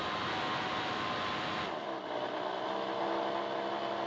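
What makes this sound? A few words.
chainsaw engine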